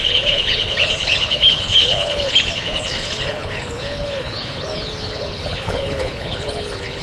Coronel Segui, Provincia de Buenos Aires, Argentina - Morning
Morning, birds, wind, lambs